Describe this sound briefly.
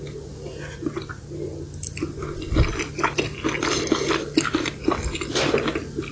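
A person biting into and chewing crispy fried chicken close to the microphone, with irregular crunches and crackles of the fried coating throughout.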